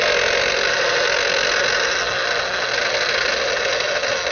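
Electric citrus juicer's motor running with a loud, steady whir while the reamer cone is pressed down and fails to turn. This is the sign of the drive gears having moved apart on a shaft bent by years of pressure.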